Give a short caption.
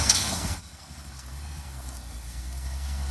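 Full-size van's engine running as it drives along a dirt track and draws up close.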